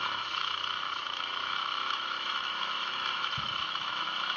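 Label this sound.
toy steam engine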